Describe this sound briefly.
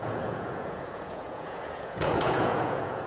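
Skateboard rolling across a hard gallery floor.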